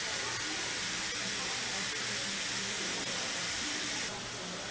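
Pork-wrapped vegetable rolls sizzling on a hot steel flat-top griddle: a steady hiss that drops a little about four seconds in.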